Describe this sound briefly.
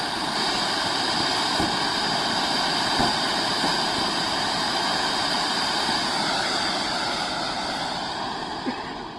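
Large matka anar (clay-pot fountain firework) spraying sparks with a steady hissing rush.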